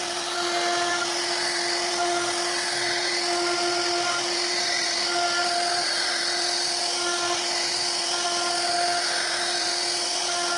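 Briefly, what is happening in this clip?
CNC wood router spindle running steadily, its bit carving a wooden door panel: a constant whine over the hiss of cutting, with short higher tones coming and going.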